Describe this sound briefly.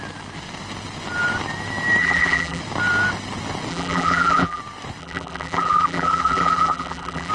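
A person whistling a slow tune, one pure note at a time, some notes held with a waver and some sliding, ending in a run of short, falling notes.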